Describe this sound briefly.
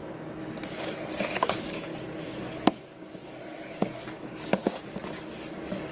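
A cardboard phone box being opened and its card insert handled on a wooden table: a string of short taps and knocks.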